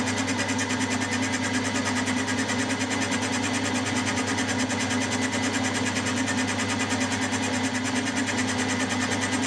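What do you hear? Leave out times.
Milling machine running steadily, its 60-degree dovetail cutter feeding along a cast-iron lathe bed and cutting the angled bedways.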